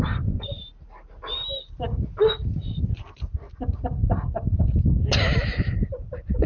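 Animal calls: short high chirps that repeat about once a second, among scattered soft knocks, with a brief hissing noise about five seconds in.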